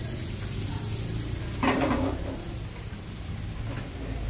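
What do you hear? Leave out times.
Chopped vegetables and garlic sizzling in oil in a non-stick frying pan over a gas burner, with several short scraping strokes as the food is stirred and the pan tossed.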